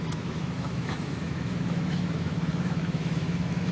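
An engine running steadily: a constant low hum that holds one pitch without revving.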